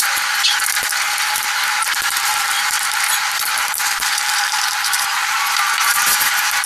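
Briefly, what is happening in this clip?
Irregular sharp plastic clicks, taps and rattles from a JBL Pulse Bluetooth speaker's plastic chassis being pried apart by hand with a small screwdriver.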